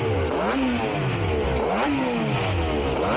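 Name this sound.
motorcycle engine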